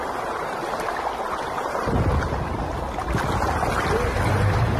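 Marina ambience: a steady wash of wind and lapping water, with the low rumble of a boat engine joining about two seconds in.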